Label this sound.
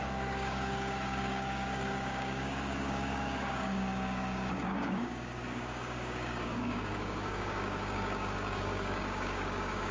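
tractor engine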